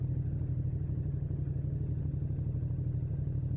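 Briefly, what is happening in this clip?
Yamaha MT-07's 689 cc parallel-twin engine idling steadily.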